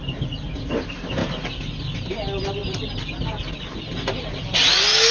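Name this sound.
angle grinder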